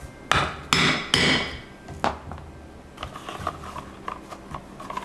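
Hammer striking a metal rivet setter three times in quick succession, setting a rivet through damp leather armor pieces on a steel anvil, each blow ringing briefly. A lighter tap follows, then soft clicks and rustling as the riveted leather pieces are handled.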